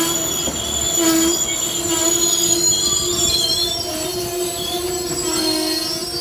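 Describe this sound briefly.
Amtrak Northeast Regional train of Amfleet coaches passing close by on curved track, its wheels squealing in steady, wavering high tones over a rumble.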